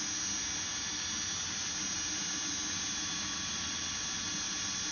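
Drill spinning a round chainsaw file at higher speed against a chain cutter, with a light touch for the finishing pass that crisps up the cutting edge. It makes a steady, high-pitched whine.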